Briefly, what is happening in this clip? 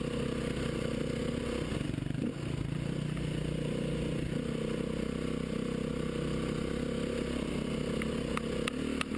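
Dirt bike engine running steadily as it is ridden along a rough dirt track, its pitch rising and falling several times with throttle and gear changes, with a few short knocks and rattles.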